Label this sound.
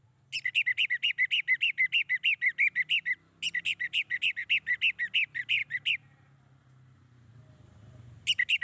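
thrush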